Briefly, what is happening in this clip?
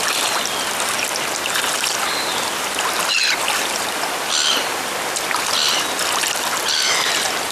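A mallard drake bathing, splashing in the water.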